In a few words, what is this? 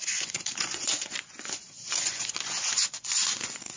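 paper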